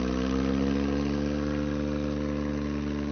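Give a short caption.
Two tractor diesel engines, an 855 and a 735, straining against each other in a tug of war.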